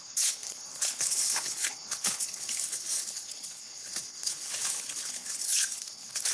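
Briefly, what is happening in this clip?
Irregular rustling, crackling and tearing of leaves and plant stalks being handled or pushed through, in uneven clusters. Under it, insects shrill steadily on two high notes.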